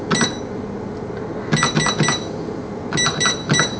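Olivetti ECR 7700 Plus cash register beeping at each key press while letters are typed in program mode: seven short high beeps, one near the start, then two quick runs of three as keys are tapped repeatedly to step through the letters on them.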